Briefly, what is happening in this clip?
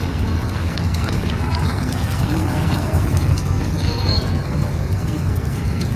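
A steel spoon ladling and pouring thin curry gravy in a steel kadai, the liquid trickling and splashing.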